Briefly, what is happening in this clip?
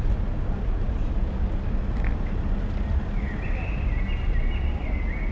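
Outdoor street ambience: a steady low rumble of passing car traffic.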